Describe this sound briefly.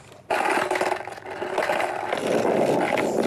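Skateboard rolling on a concrete driveway, with many sharp clacks and slaps as the deck and wheels hit the ground.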